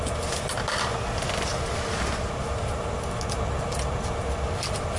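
Hands handling small fishing tackle: a few sharp clicks and light rustling, the loudest clicks in the first second, then fainter scattered ticks, over a steady low background hum.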